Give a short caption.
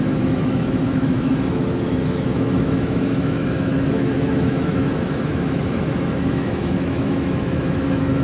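Steady mechanical hum of supermarket equipment, with several held tones that drop out and return now and then.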